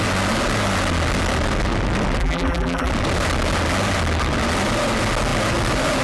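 Engine of a 1/6-scale Yankee CrossControl RC car running hard, its pitch rising and falling with the throttle, heard from a camera mounted on the car itself.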